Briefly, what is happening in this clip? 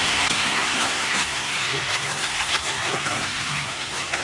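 Cabbage, potato, carrot and green chillies sizzling in oil in a pan while a spatula stirs them, with light scrapes and clicks of the spatula against the pan.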